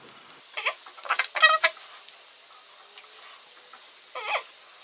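A metal spoon scraping against a glass jar as thick, set honey is dug out: a handful of short squeaky scrapes and clicks, the loudest about one and a half seconds in.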